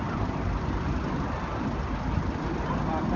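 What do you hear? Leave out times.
Steady city street traffic noise.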